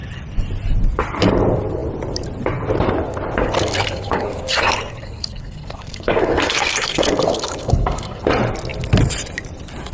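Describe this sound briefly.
Water splashing and dripping as a hooked largemouth bass is played and landed in a net at the side of a kayak, with scattered sharp knocks throughout.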